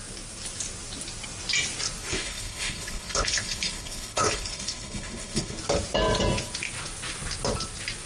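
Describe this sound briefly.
Peanuts frying in shallow oil in a wok, a faint steady sizzle under sharp ticks and knocks.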